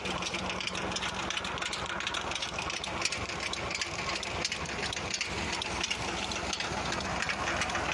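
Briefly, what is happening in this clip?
Tractor engine running steadily at a constant pitch while driving a tubewell pump, with the rush of water pouring from the pump's outlet pipe.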